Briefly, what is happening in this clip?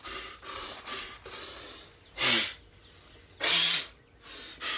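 A man breathing hard and fast through the shock of ice-cold water on his face.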